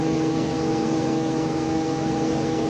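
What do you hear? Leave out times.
Robinson R44 helicopter running on the ground just after landing, heard faintly through the headset intercom as a steady low hum with a few steady tones.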